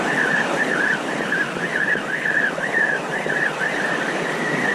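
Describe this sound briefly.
Spinning reel being cranked on a lure retrieve: a steady, slightly wavering whir from its gears, over a steady background hiss.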